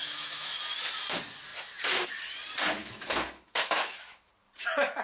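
Small Double Horse gyro-stabilised RC helicopter's electric rotor motors whining, then cutting off about a second in. A series of separate knocks and clatters follows as the helicopter crashes and falls to the floor.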